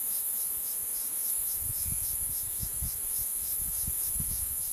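Steady, high-pitched chorus of insects such as crickets or cicadas, pulsing evenly several times a second, with a few soft low thumps.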